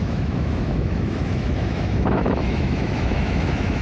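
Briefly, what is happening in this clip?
Surf breaking and washing up the beach, with strong wind buffeting the microphone in a steady low rumble.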